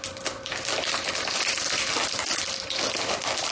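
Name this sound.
snack bag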